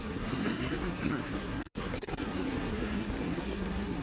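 Applause from a large audience, a dense, steady clatter that cuts out for an instant about two seconds in.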